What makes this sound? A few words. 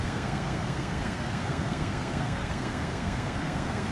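waterfall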